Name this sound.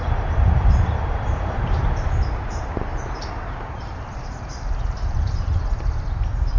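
birds and wind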